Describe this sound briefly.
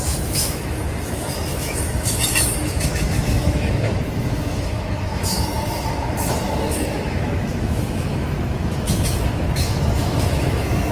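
Norfolk Southern intermodal freight train's container and trailer cars rolling past: a continuous low rumble of steel wheels on the rails.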